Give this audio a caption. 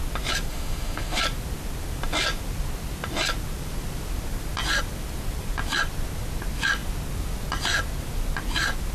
Knife Carve Wood
A knife gently carving a small wooden log.
Carving, Knife-Carve, Knife, Knife-Carve-Wood